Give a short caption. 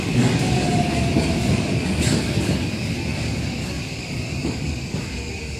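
Electric commuter train running along the platform with a heavy wheel-on-rail rumble and a few sharp clacks.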